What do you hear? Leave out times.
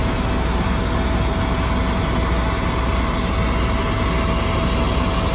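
Helicopter in flight heard from inside the cabin: a loud, steady drone of engine and rotor, heaviest in the low end.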